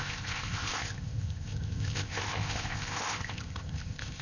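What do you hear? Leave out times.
Gritty sand-cement chunk crumbling in wet hands over a tub of water: sand grains and crumbs trickle and patter into the water, with scattered sharp crunches and small splashes.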